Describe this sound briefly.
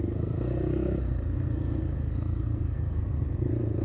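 Dirt bike engine running as the bike is ridden slowly along a rough trail.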